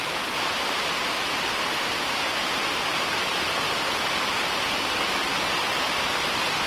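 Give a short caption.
Small waterfall splashing over rocks into a pond: a steady rush of falling water.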